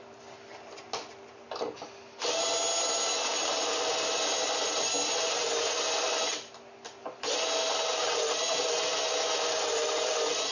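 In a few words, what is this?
drill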